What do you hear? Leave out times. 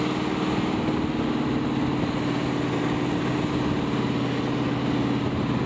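M3A1 Stuart light tank's radial engine running steadily as the tank drives across a field, heard from atop its hull, with the engine pitch shifting slightly now and then.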